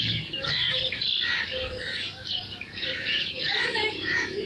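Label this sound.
birds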